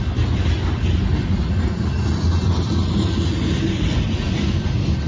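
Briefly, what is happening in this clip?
Freight train cars, covered hoppers and tank cars, rolling past with a steady loud rumble, their wheels clacking over the rail joints.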